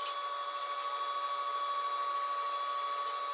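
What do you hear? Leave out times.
Steady mechanical whine of the segment-launching gantry's hoist winch lifting a precast concrete viaduct segment.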